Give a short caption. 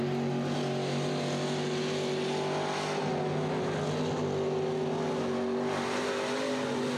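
Mud race truck engines running hard at high revs, their pitch rising and falling as the trucks power through the mud pits.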